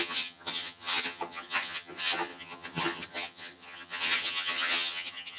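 Plastic packaging crinkling and rustling as hands handle a laser engraver's acrylic shield, in irregular bursts with one louder crackle about a second in.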